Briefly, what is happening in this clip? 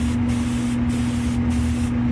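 Airbrush spraying 2K urethane clear coat.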